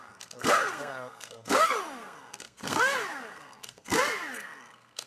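Pneumatic wrench spinning out the valve-body bolts on a Ford 4R70W transmission in five short bursts about a second apart. Each burst starts sharply and winds down in pitch as the trigger is released.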